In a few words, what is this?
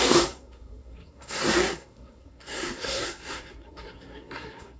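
slurping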